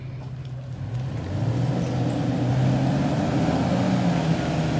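Off-road 4x4's engine running low and steady, then picking up revs about a second in and pulling under load, its note wavering as the vehicle works over the trail.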